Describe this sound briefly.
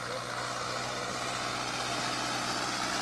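Mahindra 605 tractor's diesel engine running under load while its rotavator churns through the soil, a steady hum with a wide grinding rush.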